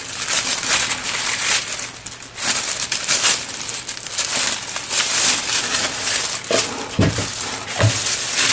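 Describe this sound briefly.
Thin plastic disposable gloves and a clear plastic soap mold crinkling as hands turn bars of soap, with a few sharp clicks and taps.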